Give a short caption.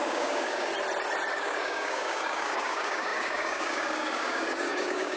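Radio-controlled model truck's electric motor and gears whirring steadily, with a faint wavering whine and a light rattle.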